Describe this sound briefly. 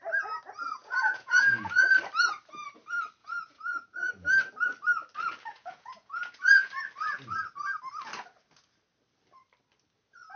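American Pit Bull Terrier whining in strings of short, high, rising-and-falling cries broken by pauses.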